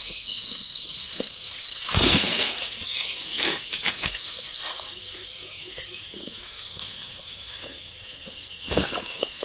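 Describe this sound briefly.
Insects chirring in a steady high pitch, with scattered sharp knocks.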